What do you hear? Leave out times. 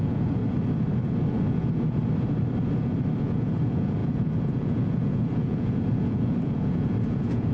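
Steady low cabin noise inside an Airbus A350-900 airliner in flight, heard from a window seat beside the wing-mounted Rolls-Royce Trent XWB turbofan: engine and airflow noise with no change in level.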